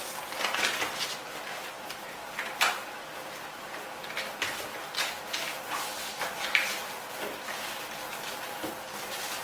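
A sheet of A4 paper rustling and crackling in short irregular bursts as it is folded and creased by hand, with sharper crackles about three seconds in and again near seven seconds.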